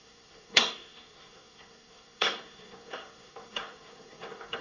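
Small metal clinks and ticks as the bottom cap-head bolt is turned out with a T-handle hex key and a kart's rear brake caliper is worked free of the chassis. Two sharp clinks come about a second and two and a half seconds in, then a run of lighter ticks.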